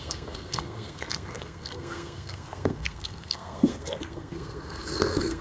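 Two people eating rice and broccoli-potato curry by hand: chewing and wet mouth smacks, heard as scattered short clicks throughout.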